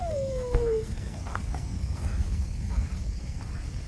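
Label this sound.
deer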